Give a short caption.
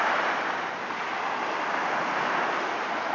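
Distant jet engine noise from a Northrop B-2 stealth bomber's four turbofans as it flies past.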